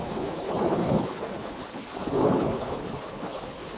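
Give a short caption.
Steady high-pitched chorus of crickets.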